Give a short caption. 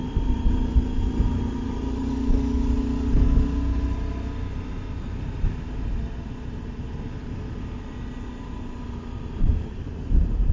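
Motorcycle engine running at road speed under heavy wind buffeting on the microphone. The wind comes in irregular gusts over a steady low rumble.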